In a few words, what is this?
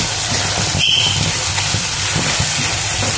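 frying pan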